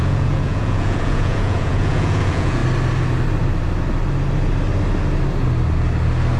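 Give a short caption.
Delivery truck's engine running steadily while the truck drives, heard from inside the cab with road noise; the low engine note rises and falls as the truck changes speed.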